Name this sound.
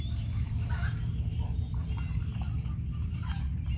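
rooster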